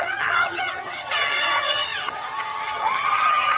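A short horn blast, under a second long, amid a crowd of spectators shouting and cheering, followed by one long drawn-out shout.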